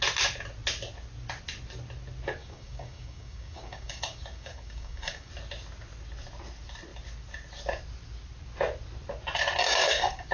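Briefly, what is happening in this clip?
Scattered clicks, clinks and scrapes of hand tools and metal parts being handled on a partly dismantled ATV.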